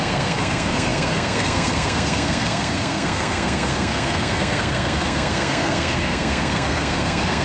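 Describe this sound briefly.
Freight train of covered hoppers and boxcars rolling past, its steel wheels running on the rails in a steady, loud noise that does not let up.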